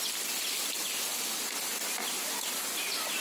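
Outdoor garden ambience: small birds chirping briefly now and then over a steady insect-like hiss, with three light clicks about one and a half to two and a half seconds in.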